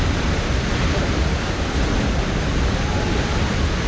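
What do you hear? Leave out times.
Huka Falls: the Waikato River forced through a narrow rock ravine and over the falls, a steady, loud rush of white water, deepest at the low end.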